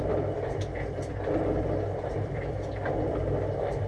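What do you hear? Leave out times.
Old 1947 MacEntee bore pump running steadily, with a constant motor hum and water rushing through the pump and pipework.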